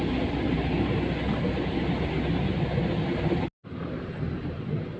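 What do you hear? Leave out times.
Town bus running along the road, heard from inside: steady engine and road noise.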